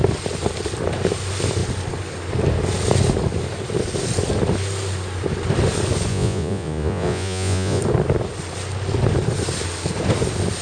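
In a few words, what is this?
wind and boat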